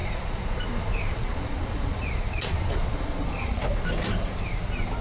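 Inside the cab of a stationary Sapporo streetcar: a steady low hum, with three sharp clicks, the first about two and a half seconds in and the last near the end. Faint short high chirps repeat irregularly in the background.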